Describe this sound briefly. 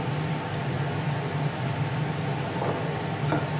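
A steady low machine hum with faint, irregular small clicks of Thai pea eggplants being picked off their stems by hand.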